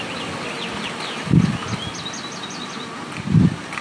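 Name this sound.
honeybee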